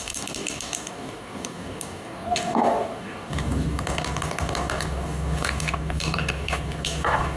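Long acrylic fingernails tapping and clicking on plastic cosmetic packaging, first a lipstick case and then a squeeze tube of highlighter, in quick runs of sharp clicks. There is one louder knock about three seconds in, and a steady low hum comes in shortly after.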